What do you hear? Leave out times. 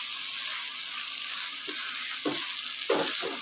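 Whole moong dal cooking in masala, sizzling in a pan as it is stirred with a spatula, with a few scrapes and knocks of the spatula against the pan.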